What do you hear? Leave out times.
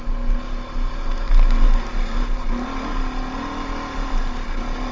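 Dirt bike engine revving up and down under riding load over a rough trail, with a heavy low rumble of wind buffeting the camera microphone.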